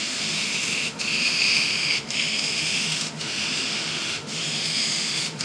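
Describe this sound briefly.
Two small DC motors whirring under H-bridge control.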